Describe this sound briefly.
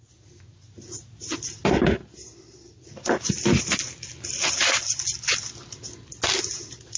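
Irregular runs of sharp clicks, clacks and knocks from hand tools and metal and plastic engine parts being handled and unfastened, with short quiet gaps between them.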